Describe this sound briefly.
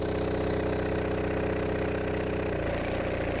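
Onan MDJE diesel generator set running steadily.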